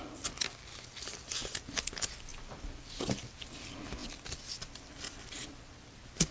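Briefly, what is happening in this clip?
Trading cards and a clear plastic wrapper being handled: faint crinkling and rustling.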